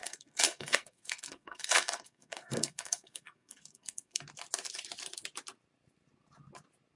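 Upper Deck hockey trading cards being flicked and slid through the hands one after another: a quick run of crisp clicks and rustles that stops about five and a half seconds in, with a few faint clicks near the end.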